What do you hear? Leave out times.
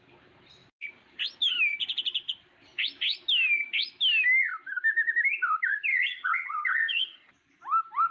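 White-rumped shama (murai batu) singing.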